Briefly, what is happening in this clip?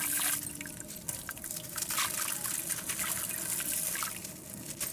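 Dry, gritty brown dirt crumbled by hand and dipped into a basin of foaming water, grains and lumps pouring into the water in loud bouts with short pauses between them.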